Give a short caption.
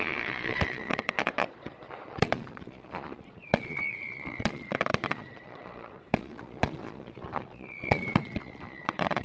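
Aerial fireworks bursting: a dense string of sharp bangs and crackles.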